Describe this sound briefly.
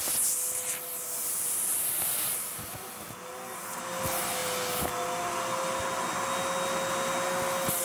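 Hoover vacuum cleaner running steadily close to the microphone: a loud rush of air with a steady whine underneath, broken by irregular rustling and rattling.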